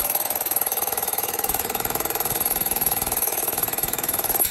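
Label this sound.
jackhammer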